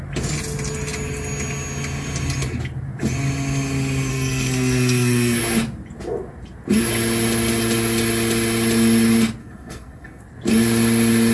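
The newly installed in-tank electric fuel pump of a Chrysler PT Cruiser hums in four short priming runs, each two to three seconds long. The second run falls in pitch as it winds down. The new pump is getting power and priming the fuel system.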